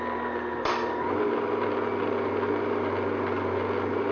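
Electric stand mixer motor running steadily at low speed, its dough hook turning through dry flour in a glass bowl, with one sharp click about a second in.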